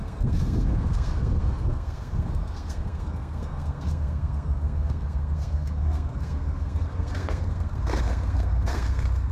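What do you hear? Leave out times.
Footsteps on orchard grass with scattered knocks and rustles, over a steady low rumble of wind or handling on the microphone.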